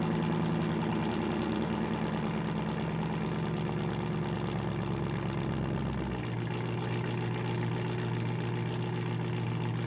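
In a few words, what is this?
car engine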